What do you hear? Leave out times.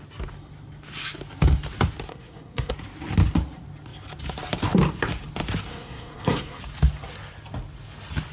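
Handling sounds from a cardboard shipping box and its contents.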